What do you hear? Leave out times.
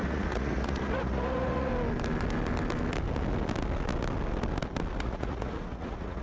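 Yamaha Ténéré 700's parallel-twin engine pulling under hard throttle in third gear, buried in heavy wind rush on a helmet-mounted microphone.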